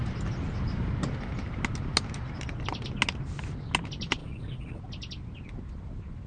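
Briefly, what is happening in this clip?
A small spanner clicking against the metal pipe fitting on a car AC condenser's receiver-drier.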